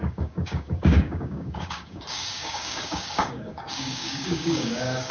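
A spray bottle misting water onto a silk-screen transfer to wash off paste, in two long hissing sprays, one after the other from about halfway through. A sharp knock comes about a second in.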